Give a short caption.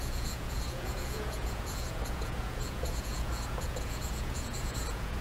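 Dry-erase marker scratching and squeaking across a whiteboard in a run of short strokes as letters are written, with a faint steady low hum underneath.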